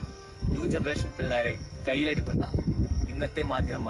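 Speech, with a faint steady high-pitched tone underneath.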